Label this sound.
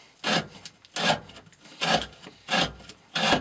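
knife carving wood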